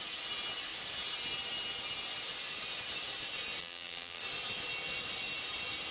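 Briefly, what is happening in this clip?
Home-built band sawmill running and cutting through a log fed on a rolling carriage: a loud, even hiss with a steady hum of several tones beneath it.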